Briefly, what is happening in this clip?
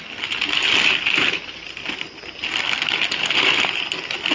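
Clear plastic bag crinkling and rustling as it is handled and pulled off a boxed subwoofer.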